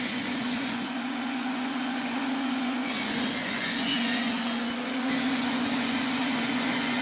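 Table saw running with a steady hum, its blade cutting into a small wooden stick; the high sawing noise comes and goes several times as the wood is fed into the blade and drawn back.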